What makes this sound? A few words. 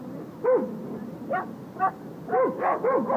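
dog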